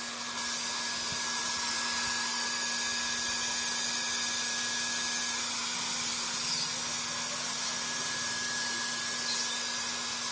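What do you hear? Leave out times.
Electric blow dryer running steadily at one constant pitch, drying a freshly bathed cat's fur.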